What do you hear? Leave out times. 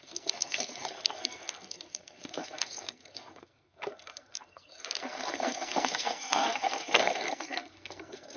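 Plastic toy trucks rolling along a rough mat track, their hard plastic wheels and bodies rattling and crackling.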